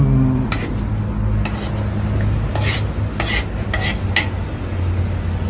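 Fork or other cutlery scraping and clicking against a plate during eating: several short, separate scrapes, over a steady low hum.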